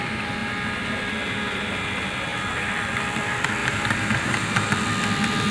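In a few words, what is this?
model train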